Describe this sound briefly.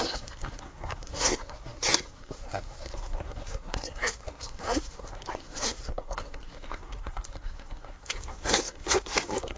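Close-miked eating sounds: biting into and chewing large pieces of skin-on braised pork belly, many short bites and chews coming in spells at irregular spacing.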